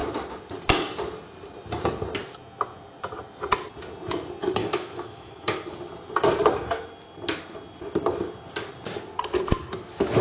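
Cable plugs being handled and pushed into an Antminer L3+ crypto-mining rig: irregular clicks and knocks as the ribbon-cable and power-cable connectors are seated in the hashboards. There is a louder stretch of noise near the end.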